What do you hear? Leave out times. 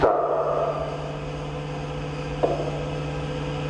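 Earthquake shake table running with a steady low hum, as the simulated Hanshin-Awaji earthquake motion gets under way beneath a heavy server rack on seismic-isolation feet.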